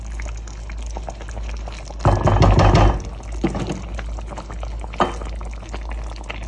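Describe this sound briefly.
A pot of okra soup simmering, with a soft liquid bubbling.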